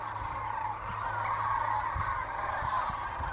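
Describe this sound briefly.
A large flock of geese honking in a dense, continuous chorus of overlapping calls.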